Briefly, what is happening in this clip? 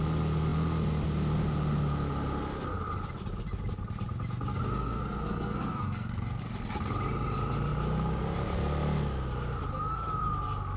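Motorcycle engine pulling up a steep climb, held at steady revs for much of the time.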